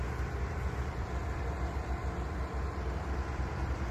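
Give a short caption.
Ford 3610 tractor's three-cylinder diesel engine running steadily under load as it hauls a heavily loaded trolley.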